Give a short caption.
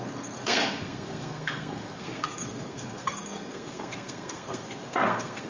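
Baby monkey giving short high squeaks and chirps, over a kitchen knife tapping and chopping long beans on a wooden chopping board in quick, irregular strokes.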